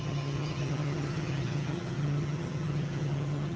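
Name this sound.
machine hum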